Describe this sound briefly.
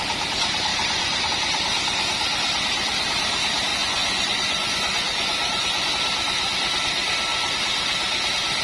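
Engine-driven homemade band sawmill running steadily while its band blade saws a timber slab lengthwise into boards.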